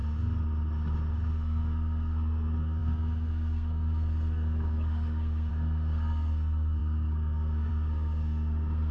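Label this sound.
boat motor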